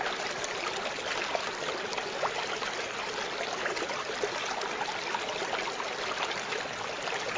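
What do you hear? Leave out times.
A river flowing over rocks: a steady, unbroken rush of water with little deep rumble.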